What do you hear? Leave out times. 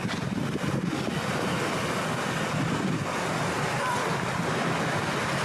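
Urban street ambience: steady traffic noise from the surrounding streets, with faint, indistinct voices of people passing by.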